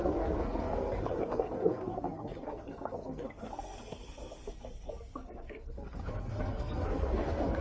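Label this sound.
water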